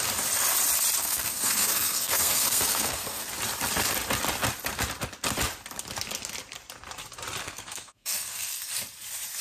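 Plastic zip-top freezer bag crinkling and crackling as frozen Swiss chard is broken up and shaken out of it. The crinkling is dense and loud for the first half or so, then gives way to softer rustling as the leaves are stirred with a wooden spoon near the end.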